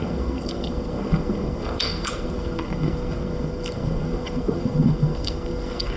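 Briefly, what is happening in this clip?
A person eating instant ramen noodles with a fork: faint chewing.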